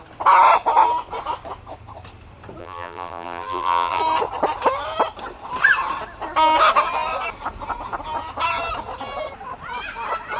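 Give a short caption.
A flock of brown laying hens clucking and calling, many voices overlapping.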